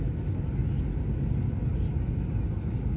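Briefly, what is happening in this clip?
Steady low rumble of engine and airflow noise inside a jet airliner's cabin during the descent to landing.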